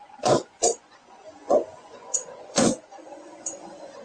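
Plastic spudger tapping and prying at the Nokia Lumia 930's circuit board and frame: about six short, sharp clicks, the two loudest about half a second in and just under three seconds in.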